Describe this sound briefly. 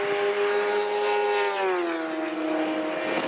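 Racing sidecar engine running hard at speed.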